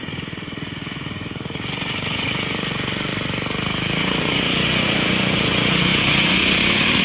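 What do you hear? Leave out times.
Small single-cylinder lawnmower engine on a drift trike running, getting louder as the trike comes closer.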